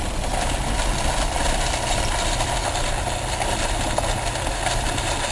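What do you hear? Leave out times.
Nissan Pathfinder SUV driving slowly on a dirt track, heard from inside the cabin: a steady engine drone with low road rumble.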